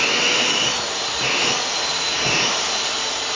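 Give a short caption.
Vacuum cleaner running with its nozzle drawn over a cat's fur.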